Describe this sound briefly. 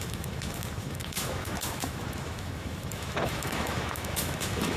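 A pot of fish curry cooking: irregular crackling and popping over a steady hiss.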